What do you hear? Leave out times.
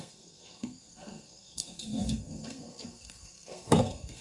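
Spatula stirring and knocking against a stainless-steel pot of pempek flour dough.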